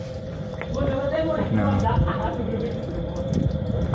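Soapy water dripping and bubbling on a leaking transmission air-valve fitting, the sign of escaping compressed air, under a man's low voice and a faint steady hum. There is one sharp click about a second in.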